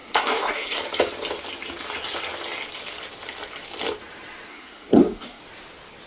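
Water poured from an enamel saucepan into a bowl of flour, a faint splashing trickle, then a single knock about five seconds in as the saucepan is set down on the counter.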